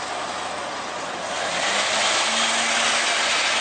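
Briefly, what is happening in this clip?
Flexity Outlook streetcar running slowly toward the listener: a broad rush of wheels and running gear with a steady low hum from its electrical equipment.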